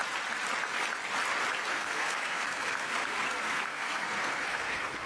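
A large seated audience applauding: dense, steady clapping that begins to die away near the end.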